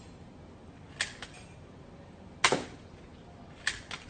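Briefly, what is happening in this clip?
Toy BB rifle firing single shots.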